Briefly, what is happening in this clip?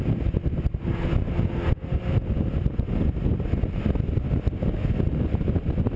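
Mazda MX-5 race car's four-cylinder engine running hard at racing speed, heard onboard with heavy wind and road noise.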